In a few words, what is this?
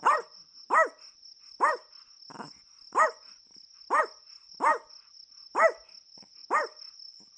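dog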